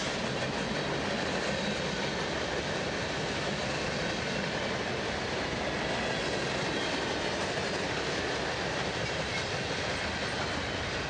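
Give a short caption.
Norfolk Southern freight train led by GE diesel locomotives.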